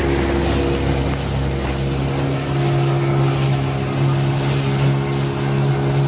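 Motorboat engine running at a steady, even pitch, with water rushing and splashing past the hull.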